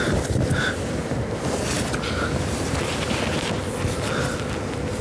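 Clothes and items being rummaged through in a duffel bag: faint rustling and handling noise, with a sharp click at the start and a couple of soft knocks about half a second in.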